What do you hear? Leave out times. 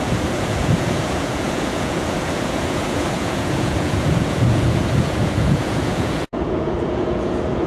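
Steady rush of wind and sea wash alongside a ship under way, with gusts buffeting the microphone now and then.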